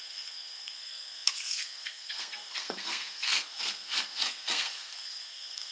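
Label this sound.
spoon and bowl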